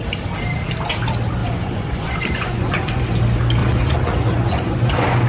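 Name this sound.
rooster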